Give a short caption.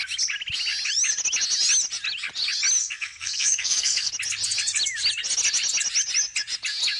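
A dense, noisy chorus of many small songbirds chirping, trilling and whistling all at once without a break, in quick rising and falling notes. It is a bird-lure (pikat) track mixing sooty-headed bulbul calls with small-bird calls, meant to draw wild birds in.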